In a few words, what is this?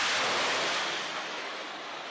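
jet aircraft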